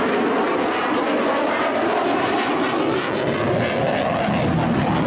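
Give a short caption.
Loud, continuous jet noise from an F-35A's afterburning turbofan in afterburner during a hard-turning demonstration pass.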